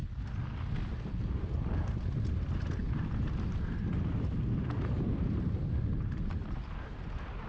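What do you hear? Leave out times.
Mountain bike ridden fast down dirt singletrack: steady low wind rumble on the microphone, with tyres running over dirt and frequent small clicks and rattles from the bike over bumps.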